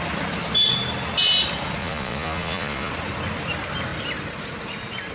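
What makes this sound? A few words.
car engine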